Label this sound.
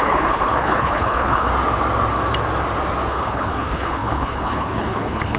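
ambient noise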